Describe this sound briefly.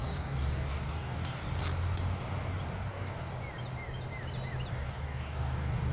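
Outdoor ambience.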